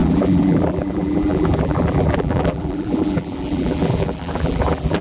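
2007 Malibu 247 LSV inboard wake boat running at speed, its engine tone under a dense rush of wind buffeting the microphone and water spray off the hull; the engine tone fades about three and a half seconds in.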